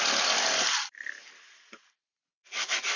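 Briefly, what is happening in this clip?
Cordless power saw cutting through the top of a plastic drum to take the lid off, in two loud bursts with a whine that rises and dips in the first. Fainter scraping follows.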